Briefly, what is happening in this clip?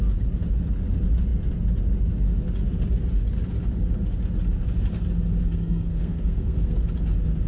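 Airliner cabin noise while taxiing after landing: a steady low rumble of the engines and the wheels rolling over the taxiway, with a faint steady hum and scattered faint clicks.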